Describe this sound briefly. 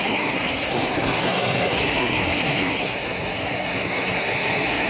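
Sea surf washing against a rock breakwater, a steady noise of waves that swells and eases, with some wind on the microphone.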